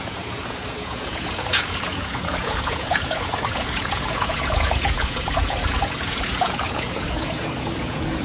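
Running water trickling and splashing steadily, with many small splashes crackling through it.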